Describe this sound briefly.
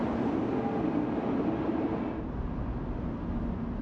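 A Shinkansen bullet train at a station platform: a steady rail rumble.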